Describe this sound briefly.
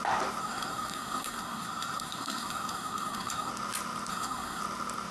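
Plastic sauce and seasoning packets being squeezed and handled over an instant noodle bowl: scattered soft crinkles and small clicks.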